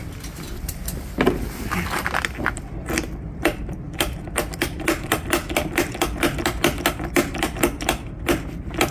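Key working in a newly fitted ignition switch lock on a Benelli scooter's plastic front panel: a few soft knocks, then a quick run of sharp clicks, about four a second, over the second half.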